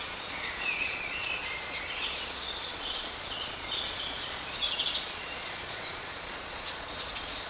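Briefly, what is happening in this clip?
Birds singing and calling in woodland, heard through a trail camera's microphone over a steady hiss, with many short chirps and trills and a few louder calls late on.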